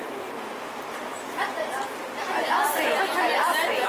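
Indistinct voices chattering in a room, several people talking at once. They start softly about one and a half seconds in and grow louder near the end.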